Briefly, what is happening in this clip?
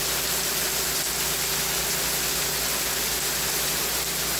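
Steady rain falling, an even, unbroken hiss, with a faint steady hum underneath.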